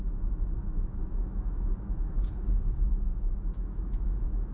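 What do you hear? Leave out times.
Steady tyre and road rumble heard inside the cabin of a 2021 Audi Q5 at town speed, with a low hum from its 2.0-litre turbocharged four-cylinder.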